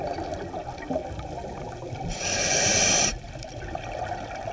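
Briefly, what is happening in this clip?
Scuba regulator breathing underwater: three short hissing inhalations through the demand valve, and between them louder low rushes of exhaled bubbles, over a steady low underwater rumble.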